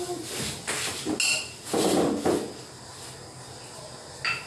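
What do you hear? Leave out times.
A metal ladle clinking against a ceramic plate and a stainless-steel pot as fish are ladled into the pot. There are a few sharp clinks.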